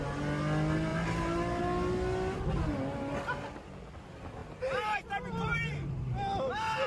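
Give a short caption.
Nissan 350Z's 3.5-litre V6, running a crackle-map tune, revving and accelerating, heard from inside the cabin; its pitch climbs and drops repeatedly with each pull and shift.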